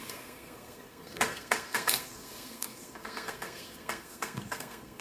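Light clicks and taps of a plastic spudger and fingers against an iPad Air 2's glass screen and aluminium housing as the loosened screen is handled: a few sharper clicks about one and a half seconds in, then a run of small ticks.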